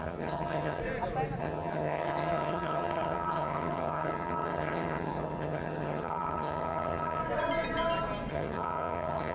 Record by : Alexandros Hadjitimotheou